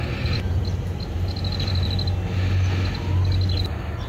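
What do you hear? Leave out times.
Outdoor pond-side ambience.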